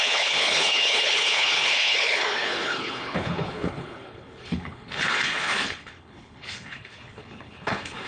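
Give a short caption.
Cordless handheld blower switched on.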